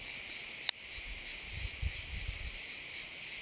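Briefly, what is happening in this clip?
Cicadas singing in a steady, continuous chorus, a fast pulsing high buzz.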